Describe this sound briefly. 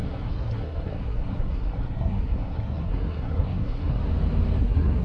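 Volvo FH 500 truck's 13-litre inline-six diesel running steadily at cruising speed, about 50 km/h, heard from inside the cab as a low drone over tyre and road noise.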